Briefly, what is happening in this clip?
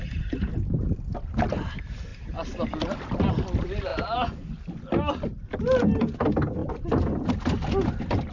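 Voices talking over a steady low rumble of wind and water around a small wooden fishing boat at sea.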